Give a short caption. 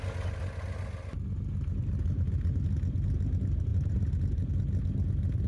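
Nissan Skyline C10 'Hakosuka' straight-six, fed by three sidedraft carburettors, idling steadily, heard first at the open engine bay.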